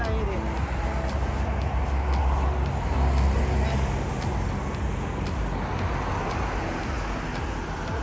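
Road traffic on a highway close by: a low rumble that swells as a vehicle passes, loudest between about two and four seconds in, then eases.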